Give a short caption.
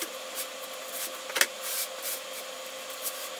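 Festool TS 75 plunge track saw cutting across a black walnut slab.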